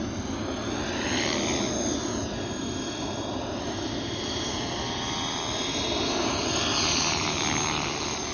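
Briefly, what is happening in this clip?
Align T-Rex 550 electric RC helicopter in flight: a steady high-pitched whine from the motor and drive gears over rotor noise, swelling and fading several times as the helicopter passes back and forth.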